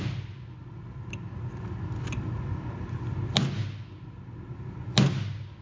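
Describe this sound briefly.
Hammer blows on a steel punch, driving a tight bearing race into a John Deere 6400 front planetary hub.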